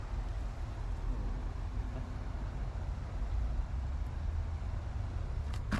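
Steady low rumble of wind on the microphone over the hiss of a fast-flowing river. About five and a half seconds in there is a short clatter as a fish is dropped into a plastic bucket.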